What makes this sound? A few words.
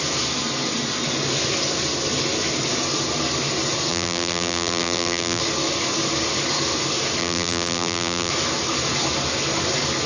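bathtub faucet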